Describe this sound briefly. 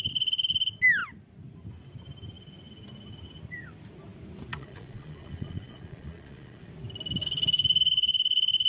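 A caged sirtu songbird singing.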